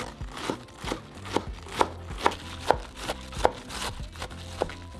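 Chef's knife chopping cabbage finely on a wooden cutting board: a steady rhythm of sharp knife strikes, about two a second.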